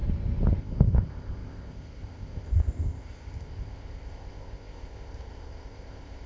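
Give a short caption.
A car being driven through city streets: steady low road and engine rumble heard from inside the car, with a few brief thumps from the road.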